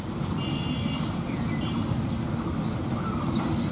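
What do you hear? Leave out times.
Diesel locomotive approaching at low speed, its engine drone steadily growing louder as it nears, with birds chirping over it.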